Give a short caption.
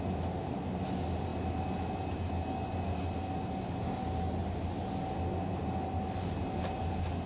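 A machine running steadily and loudly: a continuous low hum with a steady mid-pitched whine over it, and no separate knocks or impacts.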